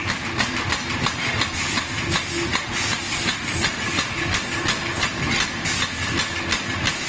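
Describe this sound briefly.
Power hammer forging a red-hot hatchet blank held in tongs.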